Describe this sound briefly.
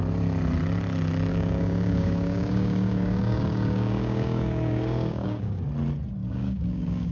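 A mud-race vehicle's engine running hard at high revs.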